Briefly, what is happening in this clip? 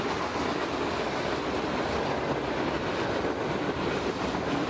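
Mixed freight train cars rolling past: a steady, loud rush of steel wheels on rail.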